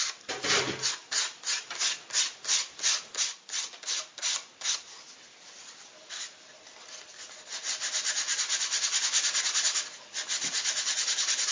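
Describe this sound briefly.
Sandpaper rubbing back and forth on the thin horizontal tail of an indoor hand-launch glider, thinning it down to save weight.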